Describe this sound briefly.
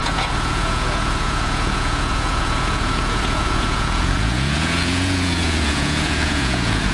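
Engine of a caged short-wheelbase 4x4 trials vehicle idling steadily.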